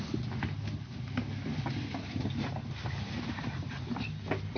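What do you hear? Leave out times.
Footsteps and rustling between apple-tree rows: scattered light steps and clicks over a faint, steady low hum.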